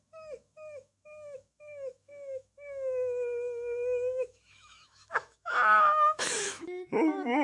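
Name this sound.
dog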